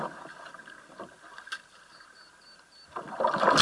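A polo kayak rocking in calm water with a few faint knocks on the hull, then, about three seconds in, a sudden loud rush of splashing and churning water as the kayak rolls over and the camera goes under the surface.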